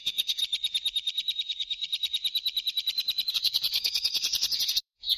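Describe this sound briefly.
Lovebird's long 'ngekek' chatter.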